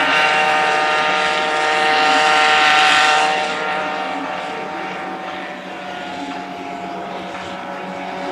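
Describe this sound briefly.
Several small 50 cc two-stroke kart engines racing round the circuit, their high whines overlapping and rising and falling in pitch as the karts accelerate and brake.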